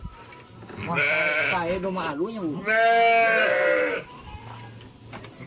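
Sheep bleating: two long bleats, about half a second in and about two and a half seconds in, the first with a wavering pitch.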